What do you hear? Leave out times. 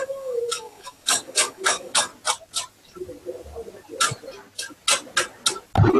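Computer keyboard typing: faint, irregular runs of quick key clicks.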